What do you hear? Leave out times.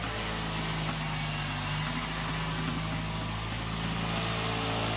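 Jabiru 2200 four-cylinder air-cooled aero engine and propeller of a light homebuilt aircraft running at taxi power. The engine note rises and falls as the throttle is worked.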